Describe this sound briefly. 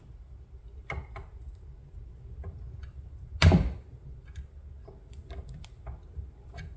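Irregular small metal clicks and taps of needle-nose pliers working a pin out of a model crane's boom cylinder mount.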